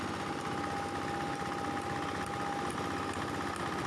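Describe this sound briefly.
Red single-cylinder diesel engine driving a belt-driven hammer-mill grass chopper at full speed, a steady loud clatter with a constant whine from the spinning mill, as peanut shells are fed in and ground.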